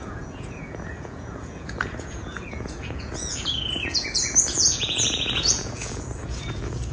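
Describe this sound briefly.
Birds chirping and calling: scattered short, high chirps and a couple of brief buzzy trills over a steady low background rush of outdoor ambience.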